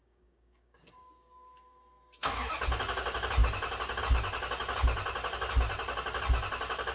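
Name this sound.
engine starter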